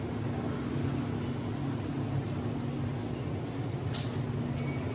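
Steady low rumble of a vehicle travelling, with a constant hum running through it and a light click about four seconds in.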